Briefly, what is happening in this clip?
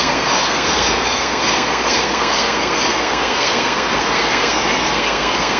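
Steady rush of flowing water.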